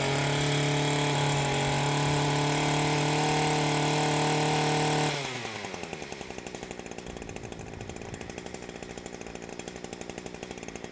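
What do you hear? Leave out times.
Echo 22cc two-stroke brush cutter engine pull-started.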